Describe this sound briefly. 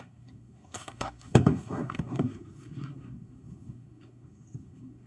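Hands handling a Blu-ray box set's clear plastic case and cardboard box, making irregular clicks, taps and rustling. The packaging knocks sharply against the table a few times.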